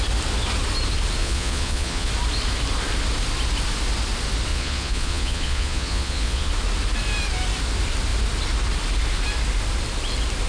roder, wind in the bushes
At a cow meadow. A group of trees and bushes moving in the fresh late summer evening wind coming from the nearby valley.. The silent, windy atmosphere with sounds of the leaves, different kind of birds and finally some crows that fly by.
Roder, Wind in den Büschen
Auf einer Kuhweide. Eine Gruppe von Bäumen und Büschen bewegen sich im frischen sommerlichen Spätabend, der aus dem nahen Tal kommt. Die stille windige Atmosphäre mit Geräuschen von Blättern, verschiedenen Arten von Vögeln und schließlich einige Krähen die vorbeifliegen.
Roder, vent dans les arbres
Sur une prairie à vaches. Un groupe d’arbres et de buissons bougent dans le vent frais d’un soir d’été venant de la vallée proche en fin de saison. L’ambiance silencieuse et venteuse avec le bruit des feuilles, différents oiseaux et, à la fin, des corbeaux qui passent.
Luxembourg